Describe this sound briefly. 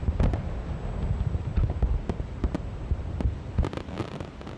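Fireworks display: a rapid run of shells bursting with deep booms and sharp bangs.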